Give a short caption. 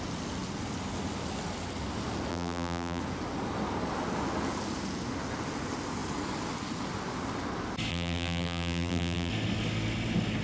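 Road traffic on snowy, wet pavement: vehicle engines and tyre noise.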